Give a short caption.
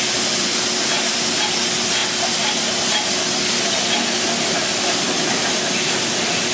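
PET bottle unscrambler and its air conveyor running: a steady rushing hiss with a low, even hum beneath it.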